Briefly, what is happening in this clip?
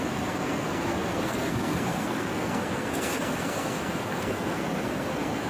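Fast-flowing river rushing over rocks and through rapids: a steady wash of water.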